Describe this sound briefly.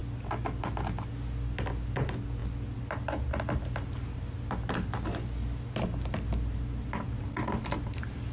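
Irregular small metallic clicks and ticks, some in quick runs, as a precision screwdriver drives the pentalobe screws back into a MacBook Air 2020's aluminium bottom cover. A steady low hum runs underneath.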